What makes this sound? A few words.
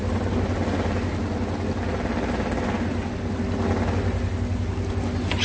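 machinery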